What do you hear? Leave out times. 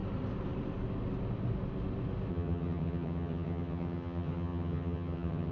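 John Deere 6230 Premium tractor's turbo diesel engine running under way, heard from inside the cab, with its variable-geometry turbo disabled.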